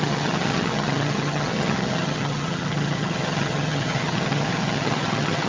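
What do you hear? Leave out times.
Steady rushing of a river in flood, fast turbulent floodwater surging and churning.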